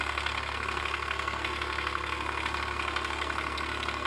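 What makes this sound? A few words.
diesel engine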